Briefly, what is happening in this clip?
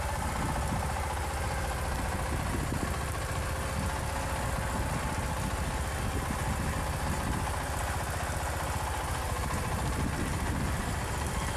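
Garden tractor engine running steadily, with a whine that comes and goes.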